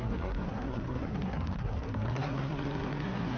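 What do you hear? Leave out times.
Stock car's racing engine heard from inside the cockpit, very loud and overloading the recording.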